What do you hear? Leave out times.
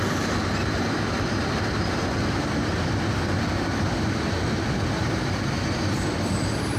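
Bangladesh Railway intercity passenger coaches rolling past at close range: a steady, loud rumble of wheels running on the rails that keeps on as coach after coach goes by.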